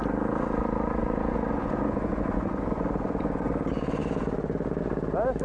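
Enduro motorcycle engine running steadily at low revs as the bike moves slowly along a dirt trail. Near the end a person's voice calls out a few short times.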